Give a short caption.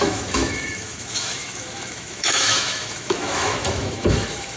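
A handful of clanks and scrapes of cookware at a pot on a gas stove, about five separate knocks.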